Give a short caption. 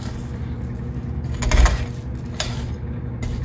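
Kitchen knife scraping, rubbing and tapping against a fish and a cutting board as a humpback red snapper is cleaned and cut, with irregular taps and a few louder knocks. A steady low hum runs underneath.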